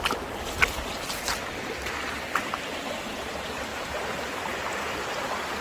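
A stream running with a steady rush of water, with a few light knocks in the first three seconds.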